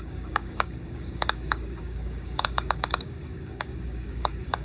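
Unicorn-shaped silicone pop-it fidget toy having its bubbles pushed through by fingertips: sharp, irregular pops, with a quick run of about six a little past halfway. A steady low hum sits underneath.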